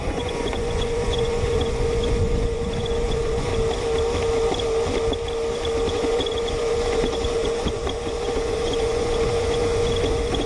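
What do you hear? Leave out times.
RC model boat's motor, heard from on board, running at a steady pitch for most of the time.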